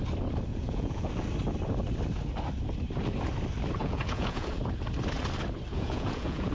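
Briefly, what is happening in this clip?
Wind rushing over an action camera's microphone as a Rocky Mountain Altitude mountain bike rolls fast downhill, tyres crunching over gravel and rock and the bike rattling with many small clicks and knocks.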